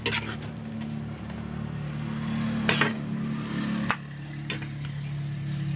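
A spatula scraping and knocking against a pan of stir-fried pinakbet vegetables, three sharp strokes a couple of seconds apart, over a steady low hum.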